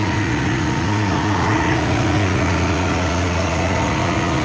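Lada Niva's engine running steadily at an even pitch under load as the car crawls along a muddy dirt track in four-wheel drive with the differential lock engaged.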